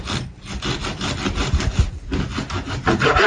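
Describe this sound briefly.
A knife sawing back and forth through a freshly baked whole-wheat loaf.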